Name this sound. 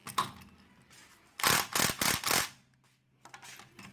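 impact wrench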